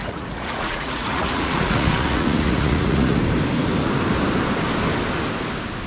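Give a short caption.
Atlantic surf breaking and washing up the sand in slow surges that rise and ease.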